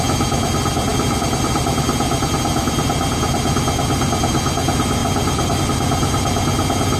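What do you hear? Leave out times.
Edesa front-loading washing machine in its spin cycle, running steadily with a constant motor whine over a fast low rumble; its drum turns on a broken spider arm.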